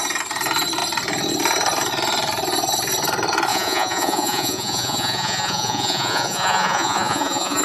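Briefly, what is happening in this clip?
Truck-mounted borewell drilling rig boring with a down-the-hole air hammer: a dense, rapid hammering over the steadily running engine, with air blowing cuttings out of the hole.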